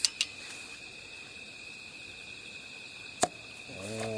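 A steady high-pitched drone like a chorus of night insects, with three short sharp clicks or knocks of camp gear, the loudest about three and a half seconds in.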